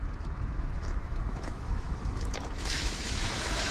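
Wind buffeting the microphone as a steady low rumble, with a loud even hiss setting in about three seconds in.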